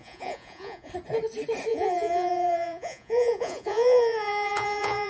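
A young child's drawn-out crying wails: a few short cries, then two long held cries that fall away at the end.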